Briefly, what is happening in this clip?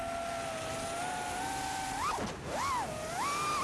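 5-inch FPV quadcopter's brushless motors (T-motor Velox 2550kv on 4S) and propellers whining, heard from a camera mounted on the quad.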